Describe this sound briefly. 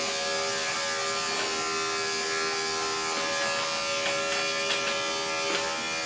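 Electric dog-grooming clippers running steadily: a constant buzzing hum as the blade is worked through the dog's coat, with a few sharp clicks along the way.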